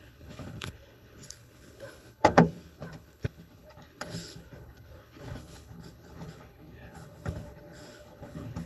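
A few scattered knocks and handling sounds, the loudest a sharp double knock about two seconds in.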